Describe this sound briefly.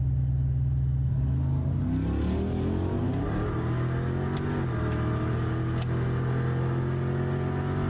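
Drag-raced Lincoln Town Car engine heard from inside the cabin: idling with a few sharp clicks.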